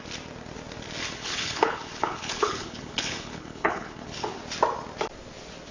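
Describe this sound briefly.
A utensil knocking and scraping inside a metal canister to loosen damp used coffee grounds.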